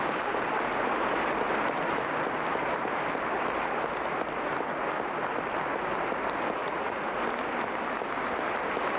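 A large audience applauding steadily: dense, even hand-clapping with no break.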